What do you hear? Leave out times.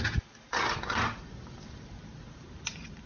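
Wooden toy food pieces and a wooden toy knife being handled on a thin plywood cutting board: a long, irregular series of light clicks and knocks as pieces are set down, picked up and pushed together.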